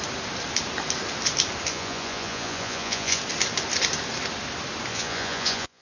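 Light clicking of small metal nuts and screws being fitted by hand on a fiberglass quadcopter frame, a dozen or so scattered clicks over a faint steady hiss. The sound drops abruptly to near silence just before the end.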